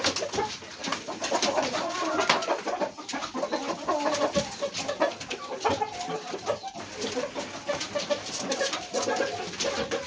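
Chickens clucking and murmuring in low, overlapping calls, with scattered short clicks.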